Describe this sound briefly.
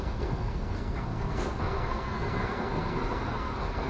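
Iyo Railway 2000 series streetcar, a former Kyoto City Tram car, heard from inside while running: a steady rumble of wheels on rail with clicks over the track.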